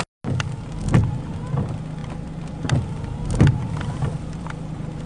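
Steady low hum of a car, heard from inside the cabin, with scattered sharp taps and knocks at irregular intervals. The sound cuts out for an instant near the start.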